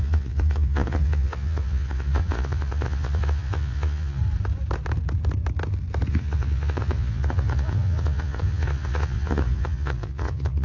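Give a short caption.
Aerial fireworks display: a dense, continuous run of sharp bangs and crackling over a steady low rumble.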